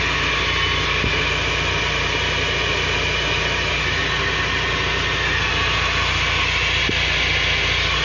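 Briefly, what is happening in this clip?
2003 Mazda Miata NB's drivetrain running with the car on jack stands and the wheels turning.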